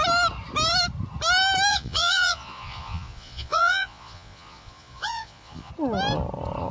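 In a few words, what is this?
magpie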